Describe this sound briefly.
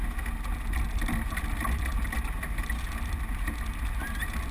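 Land Rover Defender engine running steadily with a low rumble as the vehicle crawls along a rutted dirt lane, heard from inside the cab.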